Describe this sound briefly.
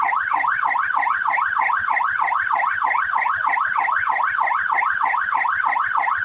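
Australian police car siren on a fast yelp.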